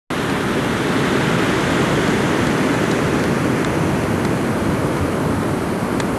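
Wind blowing on the camcorder's microphone: a steady, dense noise. The sound drops out to silence for a moment at the very start.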